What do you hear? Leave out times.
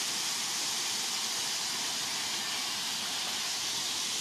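Small waterfall spilling over a stone weir into a rocky stream: a steady rush of falling water that swells and eases slightly.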